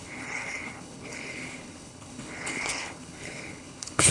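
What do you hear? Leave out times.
Hands working a mailed card out of its packaging: faint crinkling and handling.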